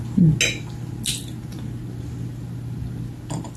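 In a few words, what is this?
fork on plate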